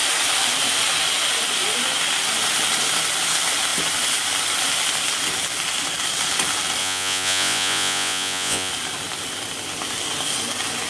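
Water sprinkled into a hot steel pan of frying masi karuvadu (dried tuna) crumble, sizzling with a steady steam hiss that eases a little about nine and a half seconds in. A perforated steel ladle stirs the mix, with a few light scrapes against the pan.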